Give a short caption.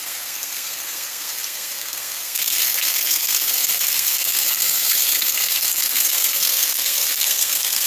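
Waterfall pouring: a steady rush of falling water.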